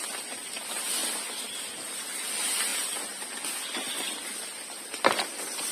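Plastic tarp rustling and crinkling as it is pulled and shaken over a pole frame, with a couple of sharp snaps near the end.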